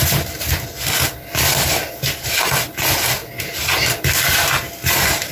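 Hand mixing a dry, crumbly filling of ground peanuts, almonds and sugar in a plastic bowl. The fingers rub and scrape through it in a soft, uneven rustling, about two strokes a second.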